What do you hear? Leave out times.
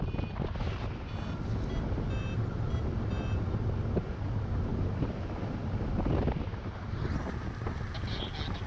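Rushing wind buffeting the microphone in flight, under a paraglider variometer's quick repeated beeps.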